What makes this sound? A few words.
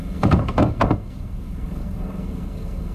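knock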